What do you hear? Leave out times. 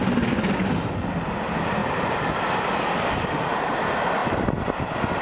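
Steam-hauled passenger train passing close by at speed, loud and steady: the locomotive goes by first.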